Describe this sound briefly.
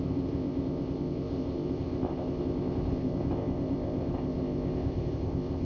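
Steady engine and tyre rumble heard from inside a moving vehicle's cabin, with scattered light ticks.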